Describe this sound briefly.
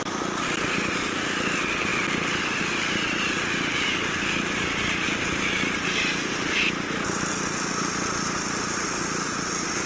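Large bandsaw running, its blade cutting lengthwise through a thick wooden slab, a steady mechanical noise.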